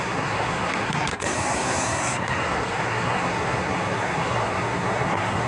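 Steady, even rushing noise with no gusts. A few sharp clicks come about a second in, and single ones later.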